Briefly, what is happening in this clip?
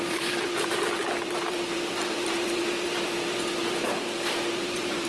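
Steady hum of the factory's CNC machines running in the background, with a scattered handful of sharp metallic clicks as clecos are set into the aluminium rudder skin with cleco pliers.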